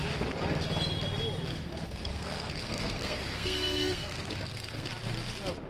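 Busy street sound: overlapping background voices and vehicle noise, with a short car horn toot about three and a half seconds in.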